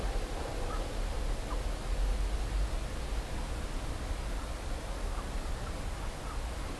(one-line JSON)
{"title": "enscherange, railroad crossing with gates", "date": "2011-09-13 13:24:00", "description": "At a railroad crossing with gates. The sound of an alarm signal and the closing of the gates then one train passing by - the sound of train hooting in the valley and then another train passing by in the opposite direction.\nEnscherange, Bahnübergang mit Bahnschranken\nEin einem Bahnübergang mit Bahnschranken. Das Geräusch eines Warnsignals und das Schließen der Schranken, dann fährt ein Zug vorbei - das Geräusch des Zugs, der im Tal tutet, dann fährt ein anderer Zug in die entgegengesetzte Richtung vorbei.\nEnscherange, passa à niveau avec barrières\nSur un passage à niveau avec barrières. Le son d’un signal d’alerte et la fermeture des barrières quand un train passe – le bruit du train klaxonnant dans la vallée et ensuite, celui d’un autre train passant dans la direction opposée.", "latitude": "50.00", "longitude": "5.99", "altitude": "320", "timezone": "Europe/Luxembourg"}